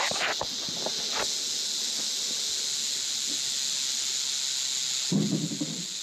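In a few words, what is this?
rattlesnake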